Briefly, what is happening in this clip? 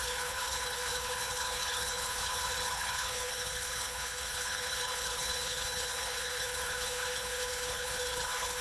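The spindle of the Carve King 2 CNC router, a compact trim router, runs with a steady high whine as its V-bit carves shallow grooves into MDF. Part of the whine drops out and returns a couple of times as the cut moves along.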